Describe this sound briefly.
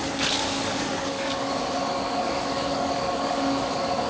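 Dairy milking machine running in the milking shed: a steady mechanical hum with several held tones, from the vacuum system and pulsators working the clusters.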